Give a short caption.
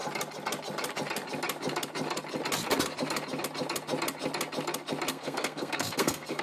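Jaeger 2 hp hit-and-miss engine running: a steady mechanical clatter while the flywheels spin.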